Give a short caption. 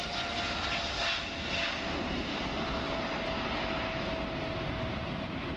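Boeing 777-200ER's twin General Electric GE90 turbofans at takeoff thrust during the takeoff roll, lift-off and climb-out: a heavy rumble under a high whine that falls in pitch as the jet passes.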